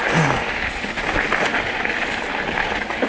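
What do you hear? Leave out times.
Mountain bike rolling along rocky dirt singletrack: a steady rushing crunch of the tyres on loose dirt and gravel, with a few light clicks from the bike.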